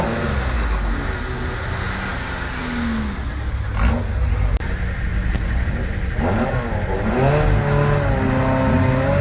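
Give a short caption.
Historic rally cars launching from a stage start line one after another. Each engine revs hard and climbs up through the gears as the car pulls away.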